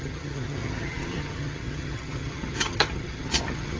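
Steady low hum of an industrial sewing machine's motor running idle, with a few sharp clicks as the fabric is handled at the machine, three of them close together about three seconds in.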